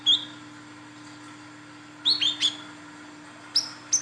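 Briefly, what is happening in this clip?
Female brown-throated sunbird (kolibri kelapa) calling repeatedly: sharp, high chirps that drop in pitch, in quick clusters of several notes with short pauses between. This is the female's call to males, used by bird keepers as a lure to set males singing.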